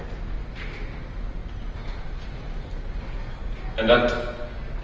TAIPEI FINE ARTS MUSEUM - Speech
Curators are speech in the MUSEUM, Sony PCM D50 + Soundman OKM II, Best with Headphone( SoundMap20120929- 22)
台北市 (Taipei City), 中華民國, September 2012